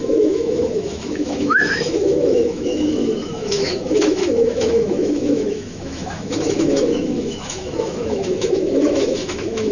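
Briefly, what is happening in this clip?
Domestic pigeons, fantails among them, cooing in a steady, overlapping stream.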